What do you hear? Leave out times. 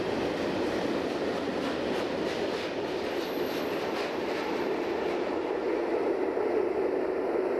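Freight train of tank wagons, hauled by an electric locomotive, passing through the station.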